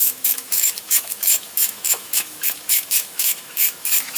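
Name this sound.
ratchet wrench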